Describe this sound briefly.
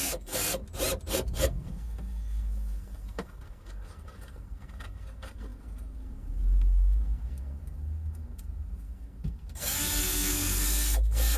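Cordless drill-driver driving plasterboard screws through plasterboard into a timber batten behind, pulling the board tight to the wood. It runs in several separate bursts of motor whine, with short trigger blips in between.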